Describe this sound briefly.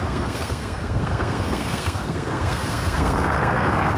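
Wind buffeting the microphone over the rush of water along the hull of a moving boat.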